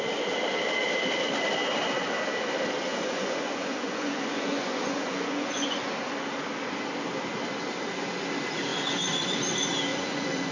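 ÖBB class 4024 Talent electric multiple unit rolling slowly past as it slows into the station, a steady rumble of wheels on rails with a faint steady hum. Short high-pitched squeals from the wheels and brakes come in about nine seconds in.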